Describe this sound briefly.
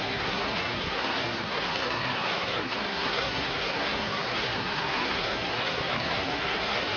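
Steady, even rushing hiss of wind on the onboard camera's microphone as the FPV flying wing cruises, with no separate motor tone standing out.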